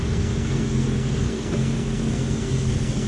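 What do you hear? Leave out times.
Sea-Doo personal watercraft engine running steadily at low, idle-like speed, with water noise around the hull.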